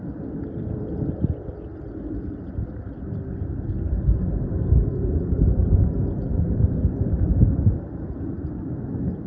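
Low rumble of a distant aircraft, swelling through the middle and dropping away abruptly about seven and a half seconds in.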